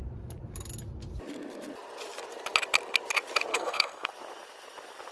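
Ratchet wrench clicking in a quick run of sharp clicks about one and a half seconds in, loosening an engine oil pan's drain plug, over a faint steady hiss.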